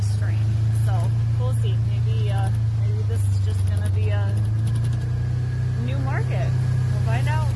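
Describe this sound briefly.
Vehicle engine idling, a steady low hum heard from inside the cab.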